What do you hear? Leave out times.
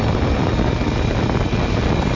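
Multirotor drone's motors and propellers whirring steadily, heard through the camera on board: a dense rushing noise with a few thin, steady high-pitched whines above it.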